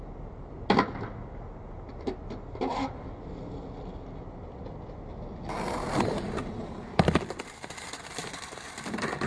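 Skateboard wheels rolling on a ramp, with sharp clacks and knocks of the board. The loudest is a quick cluster of clacks about six and a half seconds in.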